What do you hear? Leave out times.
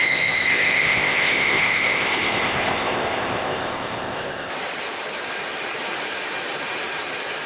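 Small turbojet engine on a test stand running with a steady rushing roar and a high whine.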